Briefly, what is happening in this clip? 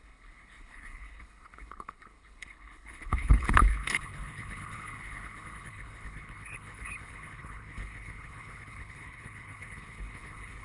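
Ski-Doo snowmobile engine.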